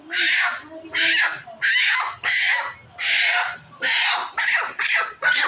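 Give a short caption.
A chicken squawking in distress as it is held down by hand for butchering: about ten loud, harsh cries in quick succession, the last one drawn out a little longer.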